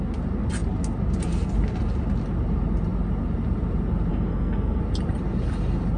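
Steady low rumble of a running car heard inside its cabin, with a few faint wet clicks of sipping boba through a wide straw and chewing tapioca pearls.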